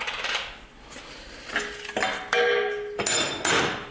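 Metal transmission parts clanking as they are handled and set down. About two seconds in, a hard knock leaves several ringing tones hanging, and near the end comes a rattling, scraping clatter of metal.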